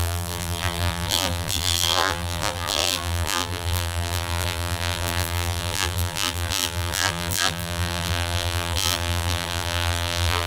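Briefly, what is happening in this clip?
Metal spatula scraping and clanking against an aluminium wok while wild mushrooms are stir-fried, with a steady sizzle underneath.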